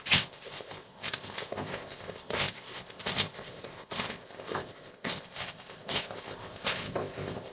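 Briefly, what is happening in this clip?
Blocks of gym chalk squeezed and crumbled in bare hands.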